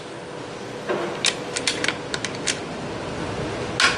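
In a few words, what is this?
air rifle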